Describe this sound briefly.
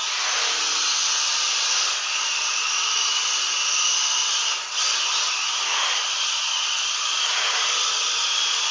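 Small electric motor of a mini RC drift car (XRX DPA RWD) whining as the car drifts, the high whine rising and falling slightly as the throttle is fed in and eased off.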